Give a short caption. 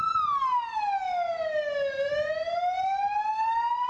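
Vehicle siren sounding a slow wail.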